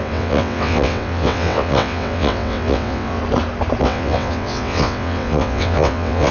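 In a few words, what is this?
chewing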